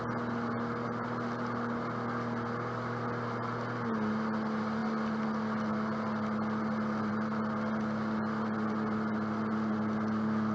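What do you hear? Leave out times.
Sea-Doo jet boat's engine and jet drive running steadily at cruising speed, with water rushing along the hull.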